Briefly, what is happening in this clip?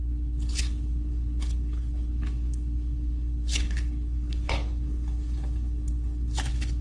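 Butter slime being stretched and folded by hand, giving scattered sticky crackles and soft pops.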